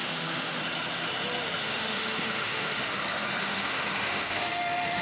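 1991 Citroën XM's engine idling steadily.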